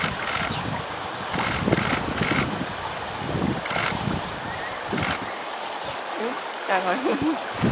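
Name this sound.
ambience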